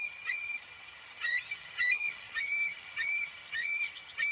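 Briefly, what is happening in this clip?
Bald eagle calling.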